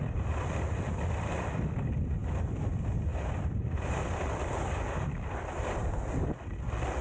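Wind buffeting the microphone of a skier's camera while skiing down the piste: a loud, steady rush with swelling and fading surges and two brief dips late on.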